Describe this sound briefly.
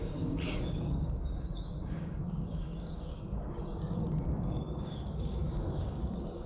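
Wild birds calling and chirping.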